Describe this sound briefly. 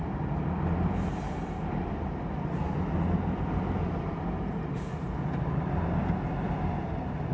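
Diesel engine of an eight-wheeled trial truck running steadily under load as the truck crawls up a dirt slope.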